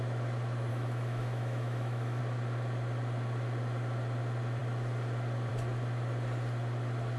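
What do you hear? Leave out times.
A steady low mechanical hum that does not change.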